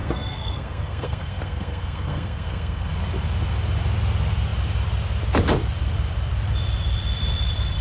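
Antonov An-2 biplane's radial piston engine running at low power as the plane rolls across a grass field, a steady low rumble. A sharp knock sounds about five and a half seconds in.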